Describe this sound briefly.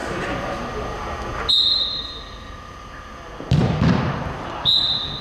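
Referee's whistle blown over a five-a-side pitch.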